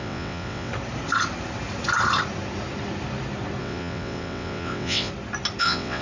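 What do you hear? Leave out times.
Dishes and glassware being handled at a kitchen sink: scattered sharp clinks and knocks.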